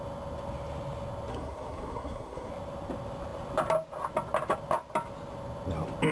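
Metal valve cover being set down onto the engine's cylinder head and worked into place: a quick run of metallic clanks and taps about four seconds in, then another brief clatter near the end.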